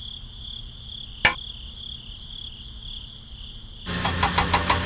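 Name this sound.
toy excavator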